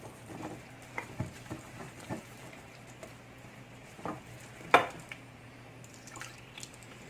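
Wire whisk stirring a thick flour batter in a glass bowl: faint soft mixing with scattered light clicks, the loudest about five seconds in.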